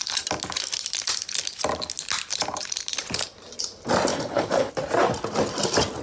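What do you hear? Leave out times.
Packaging crinkling and rustling.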